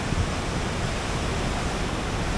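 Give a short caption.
A steady rushing noise with an uneven low rumble and no distinct events.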